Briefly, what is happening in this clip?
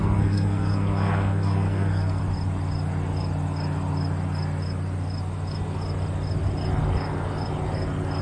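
Piper PA-28-180 Cherokee's Lycoming four-cylinder engine droning low and steady at reduced power on approach to land.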